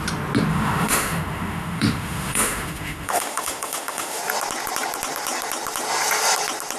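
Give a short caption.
Hammer blows on metal at an anvil, striking the old brass hammer head: a dozen or so separate sharp, ringing strikes at irregular intervals.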